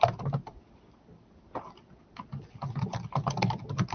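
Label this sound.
keyboard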